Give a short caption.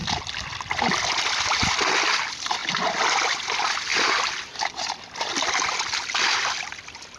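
Muddy water being bailed out of a mud pit with a metal bowl.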